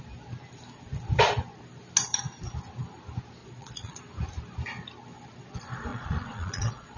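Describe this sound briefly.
A person chewing a mouthful of pancit noodles close to the microphone, in irregular bouts, with occasional sharp clinks of a fork on the plate.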